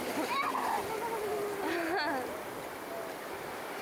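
Shallow ocean surf washing and foaming around the waders' legs, a steady rush of water. A high squeal ends just at the start and a short burst of voice comes about two seconds in.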